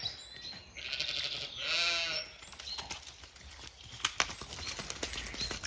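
A sheep bleats once, a faint wavering call about two seconds in. From about four seconds in, a pony's hooves trot on wet, muddy ground, getting louder as it comes closer.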